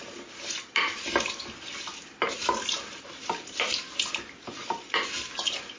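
Wooden spoon stirring chopped apple pieces in liquid inside a large glass jar, with irregular knocks and clunks of the spoon and fruit against the glass. Near the end the stirring gives way to a run of quick, evenly spaced ticks.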